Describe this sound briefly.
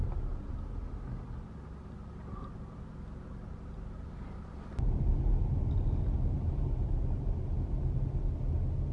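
Steady low rumble of a car's engine and tyre road noise, heard from inside the moving car's cabin.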